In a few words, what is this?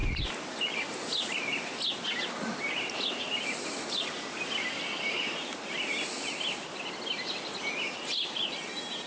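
birds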